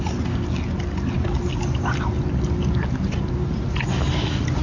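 A pit bull-type dog chewing and biting into a fallen fruit, with a few sharp crunches about two and four seconds in over a steady low rumble.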